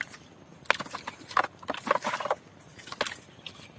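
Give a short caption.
Freshly cut bamboo shoots being handled and packed into a woven wicker basket: irregular rustles and light knocks of the husked shoots against each other and the basket.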